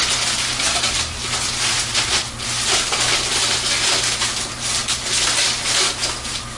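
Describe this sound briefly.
Plastic bag crinkling and rustling as a foam model-jet part is handled and pulled out of it.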